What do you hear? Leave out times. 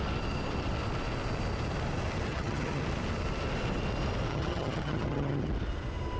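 UH-60 Black Hawk helicopter in flight, heard from inside the cabin.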